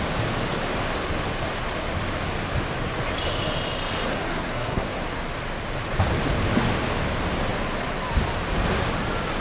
Leamington, ON, Canada - Point Pelee National Park near the tip
Near the tip of the point, and including the sounds of migrating birds, for which this is a key resting spot in their journey north in the Spring.
Zoom H6 w/ MS stereo mic head.